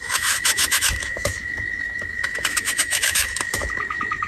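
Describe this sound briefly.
A small knife slicing through a crisp apple held in the hand: runs of quick crunchy cuts, with a steady high tone behind them.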